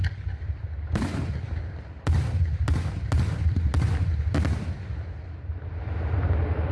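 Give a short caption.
Aerial firework shells bursting in rapid volleys: many sharp bangs over a low rumbling echo, with brief lulls between the volleys.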